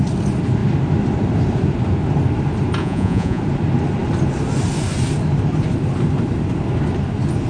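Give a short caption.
Passenger railway carriage running at speed, heard from inside: a steady rumble of wheels on track.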